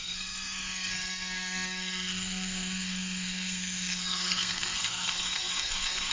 Sound effects > Other mechanisms, engines, machines
milk frother spinning
A milk frother being spun. I used this for robot actuators, rotors, as well as a boombox turning on.
electric, mechanical, milkfrother, motor, spin, spinning, vibration, whir, whirring